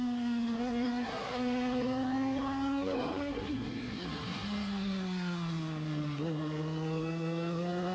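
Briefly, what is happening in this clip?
2013 Kawasaki Ninja ZX-6R 636's inline-four engine at full track pace: its note climbs as the bike drives out of corners and sweeps down as it slows into them, several times over, with a steady rush of wind over the bike.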